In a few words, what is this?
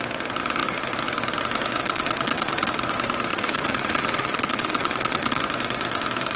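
drum practice pad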